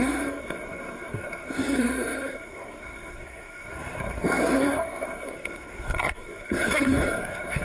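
A snorkeler breathing through a snorkel underwater, slow regular breaths about every two seconds, with water gurgling. Three sharp knocks or clicks come in the last few seconds.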